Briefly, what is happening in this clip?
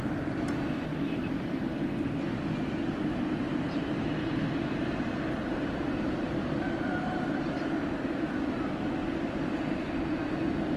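Boeing 787 airliner's jet engines running at low thrust as it rolls slowly on the runway.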